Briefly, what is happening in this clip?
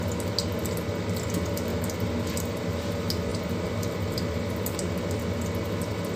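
Kitchen tap running a thin, steady stream of water into a stainless steel sink, with faint scattered drips and splashes.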